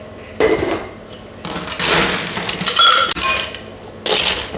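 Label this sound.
cocktail shaker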